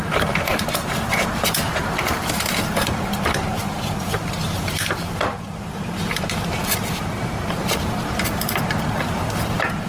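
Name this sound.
spring clamp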